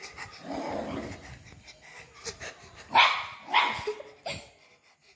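Small dog barking three times in quick succession, after a couple of seconds of scuffling and rustling.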